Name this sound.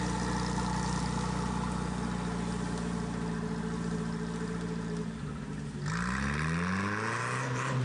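vehicle engine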